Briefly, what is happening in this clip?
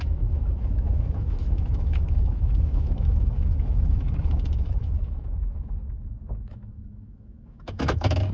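A 2012 GMC Sierra 1500 pickup heard from inside the cab, its engine and tyre rumble building as it accelerates and fading as it coasts back toward idle.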